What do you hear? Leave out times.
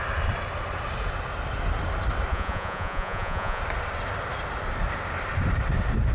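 Twin-engine turboprop taxiing, its engines and propellers giving a steady drone with a thin high whine.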